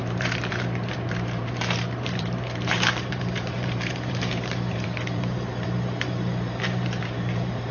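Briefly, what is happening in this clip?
The steady low hum of a rolled-ice-cream machine's cold plate refrigeration unit.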